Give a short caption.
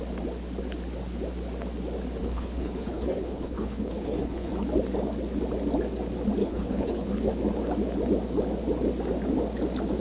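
Running, gurgling water in a cave, growing gradually louder, over a steady low hum.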